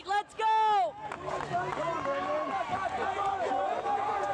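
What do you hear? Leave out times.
Stadium crowd of spectators shouting and cheering, many voices at once.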